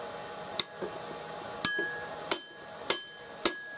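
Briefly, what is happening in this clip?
Hand hammer striking a hot axe head, forged from car-axle steel, on a steel anvil while a drift is driven through its eye.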